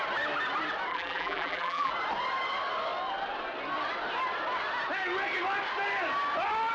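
Studio audience laughing.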